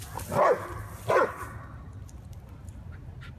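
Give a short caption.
A dog barking in single sharp barks, about a dozen in all: a few spread out over the first two-thirds.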